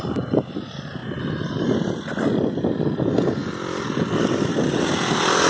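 Dirt bike engine revving up and down as it rides a sand motocross track, getting louder near the end as the bike comes closer.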